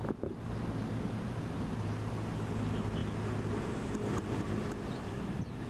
林口社區運動公園 - 疫情下的公園
三級疫情警戒下的公園沒有人群出沒，只有自然環境的聲音。
臺灣